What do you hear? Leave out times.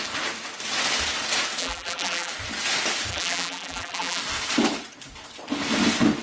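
Clear plastic wrapping rustling and crinkling in irregular bursts as it is handled and pulled off packed parts.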